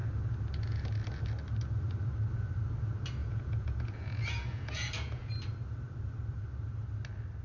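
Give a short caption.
Dark ambient outro of a metal track.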